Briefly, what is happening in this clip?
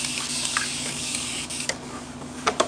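Hand-cleaning plastic refrigerator door bins: wiping and rubbing, with many scattered knocks and clicks of plastic, over a steady low hum.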